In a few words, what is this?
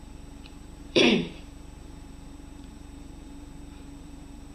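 cough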